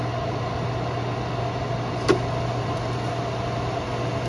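Steady fan hum from a Mingda Magician X2 3D printer while its hot end heats up, with a single sharp click about two seconds in.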